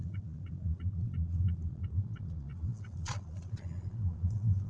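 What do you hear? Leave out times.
Inside a moving car: steady low engine and road rumble.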